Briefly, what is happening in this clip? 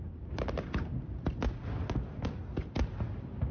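Aerial firework shells bursting in rapid, irregular succession: many sharp bangs, some in tight clusters, over a continuous low rumble.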